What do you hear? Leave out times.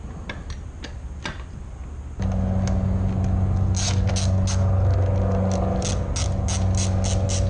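Tools clinking now and then as they are handled.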